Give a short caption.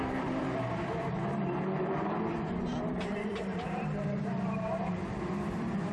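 Engines of several bilcross race cars being revved hard, their pitch rising and falling as the drivers accelerate and shift.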